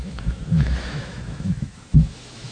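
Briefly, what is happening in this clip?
Irregular dull low thumps picked up by a desk microphone.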